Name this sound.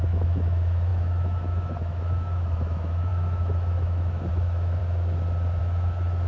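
skid steer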